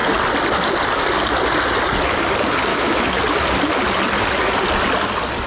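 Shallow stream running over a rock bed, a steady rush of water.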